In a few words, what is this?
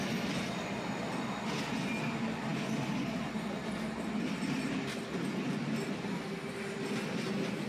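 freight train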